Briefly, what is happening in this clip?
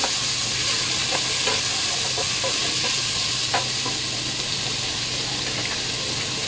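Sliced onions and whole spices frying in oil in a stainless steel pot: a steady sizzle.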